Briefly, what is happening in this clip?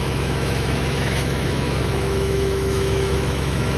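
Hot-water carpet extraction wand spraying and sucking water out of carpet, over the steady drone of the extraction machine's vacuum and engine.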